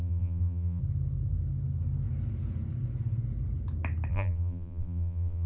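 Steady low hum, with a quick run of about four sharp clicks about three and a half seconds in.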